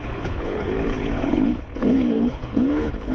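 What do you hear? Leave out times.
Sherco enduro motorcycle engine revving up and down over and over while riding a muddy off-road trail.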